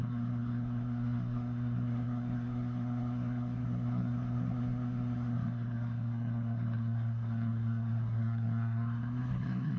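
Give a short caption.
BlackHawk paramotor quad's engine and propeller running steadily in flight, a loud even drone.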